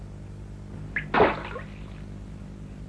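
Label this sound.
water splashing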